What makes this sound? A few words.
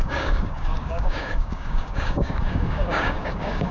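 breathing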